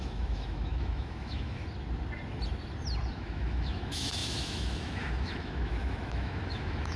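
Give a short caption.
Steady low vehicle rumble as a Ford SUV ambulance pulls out of a fire station bay.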